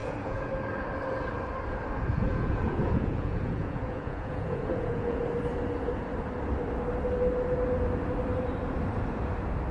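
Steady city traffic noise from a busy multi-lane road below, a low rumble with a vehicle's humming drone that swells in the middle.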